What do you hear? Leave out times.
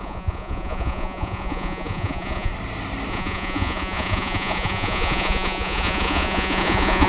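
Street traffic: a road vehicle's engine and tyre noise growing steadily louder as it approaches.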